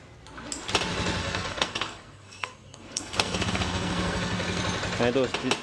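Honda Beat FI scooter's single-cylinder fuel-injected engine being started: it catches about half a second in, falters, then picks up again about two and a half seconds in and keeps running. It starts hard and will not hold an idle or take throttle without dying, a fault the mechanic traces to the fuel injector.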